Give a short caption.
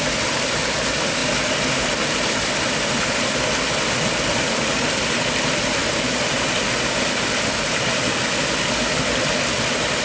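Steady rush of flowing water in a mountain stream, an even, unbroken noise with no rhythm.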